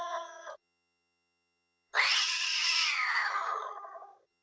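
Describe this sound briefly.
Domestic cat yowling: four long, drawn-out calls separated by short pauses.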